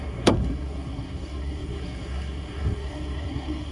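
A single sharp click about half a second in as the front passenger door of a 2017 Infiniti QX80 is unlatched and pulled open, with a fainter knock near three seconds, over a steady low rumble.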